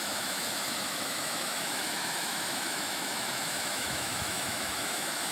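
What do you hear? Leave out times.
Water spilling over a small concrete irrigation weir, a steady rush of falling water.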